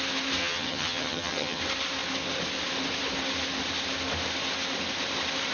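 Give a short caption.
Industrial shredder running, its rotary cutters tearing through a hopper load of scrap sheet metal and panels, with a steady motor hum under the noise of the metal being torn and rattled.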